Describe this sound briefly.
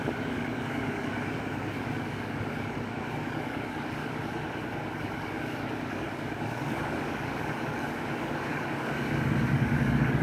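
Large truck engine idling steadily.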